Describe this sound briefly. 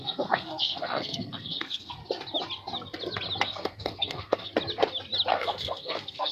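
Ten-day-old desi chicks peeping constantly in rapid high chirps.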